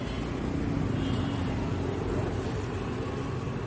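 Steady outdoor traffic noise: a low, even rumble of road vehicles.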